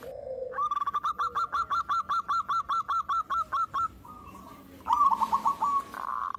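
Zebra dove (perkutut) cooing: a long, even run of rapid staccato notes, about five or six a second, then a shorter burst of notes and a rolling trill near the end.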